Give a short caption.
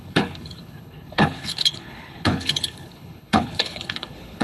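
Metal bar being struck against a concrete tomb niche and its tile facing, breaking it open.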